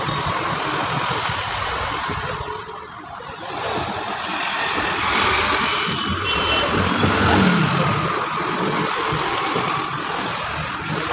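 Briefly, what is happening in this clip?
Road traffic running past.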